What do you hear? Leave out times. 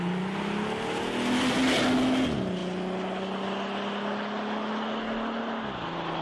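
Skoda Superb accelerating toward and past.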